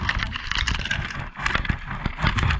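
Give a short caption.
Wind buffeting and irregular scraping and knocking on a GoPro sealed in its waterproof housing, heard from inside the housing as it dangles and swings on a fishing line.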